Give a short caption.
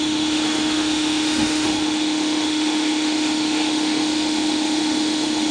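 Pressure washer running steadily, a constant hum with the hiss of the water spray from the wand.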